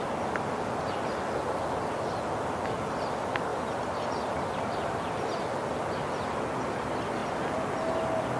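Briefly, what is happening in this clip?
Small birds chirping faintly and often over a steady outdoor background hiss.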